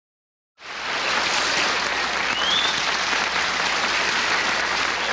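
Silence for about a second, then a studio audience applauding steadily.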